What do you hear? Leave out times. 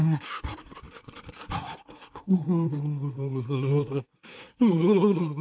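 A person's voice making a shivering, trembling sound.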